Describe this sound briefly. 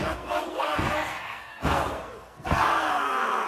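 Kapa haka group performing a haka: many voices shouting the chant in unison, over a steady beat of hand slaps on chests and thighs.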